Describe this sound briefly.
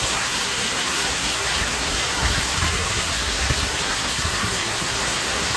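Heavy rain falling steadily in a thunderstorm, a constant hiss of downpour.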